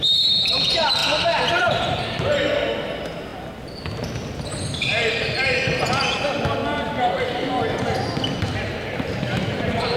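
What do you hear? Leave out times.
Basketball game on a hardwood gym court: a ball bouncing, amid players' and spectators' voices around the hall.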